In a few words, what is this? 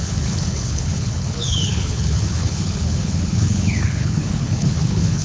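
animal call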